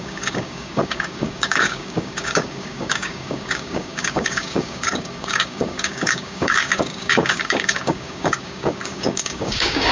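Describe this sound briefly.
Metal kitchen tongs clicking and scraping against an air fryer's wire grill basket and a plate as cooked chicken kebab pieces are picked up and moved, in many small irregular clinks.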